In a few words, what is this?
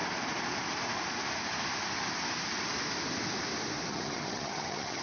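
ocean surf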